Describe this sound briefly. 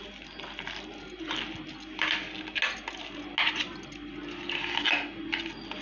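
Metal spoon clinking and scraping against stainless steel bowls while stirring and scooping a thick mashed chana dal and jaggery mixture: irregular sharp clinks with soft scraping between.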